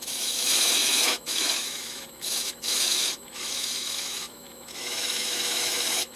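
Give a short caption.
Wood lathe spinning an Afghan pine blank while a turning tool cuts into its face.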